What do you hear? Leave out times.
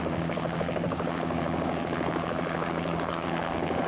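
Bell 206 JetRanger helicopter running at full rotor speed close by.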